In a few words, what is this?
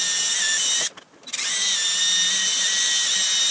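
cordless drill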